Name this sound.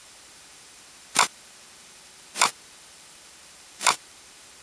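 computer mouse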